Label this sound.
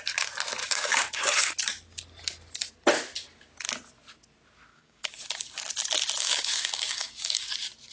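card pack wrapper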